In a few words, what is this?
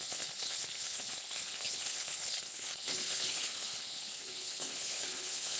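frying food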